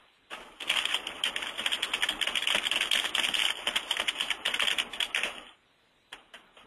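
Typing on a computer keyboard: a quick, dense run of key clicks lasting about five seconds, then stopping.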